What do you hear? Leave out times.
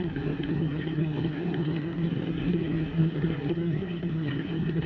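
Steady low rumble with a faint hum, the road and ride noise picked up by a bike-mounted camera on a slow, steep climb on tarmac.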